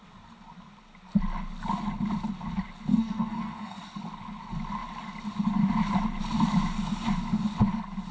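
Rushing river rapids around a wooden dugout canoe as it is paddled through white water, with a few sharp knocks. The water noise jumps up suddenly about a second in and grows louder toward the end.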